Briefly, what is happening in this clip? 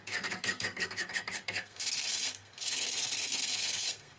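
A hand file rasping across a wooden elm knife handle in quick, rapid strokes.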